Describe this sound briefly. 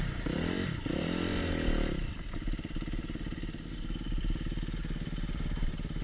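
Suzuki RM-Z250 single-cylinder four-stroke dirt bike engine, heard close up from on the bike.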